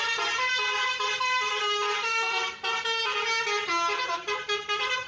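Basuri telolet horn on a coach bus playing a tune, several horn tones sounding together and stepping from note to note. It breaks briefly about two and a half seconds in, and the notes turn short and choppy near the end.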